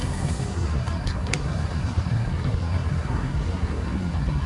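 A steady low mechanical hum, like an engine running, with a few faint ticks about one and a half seconds in.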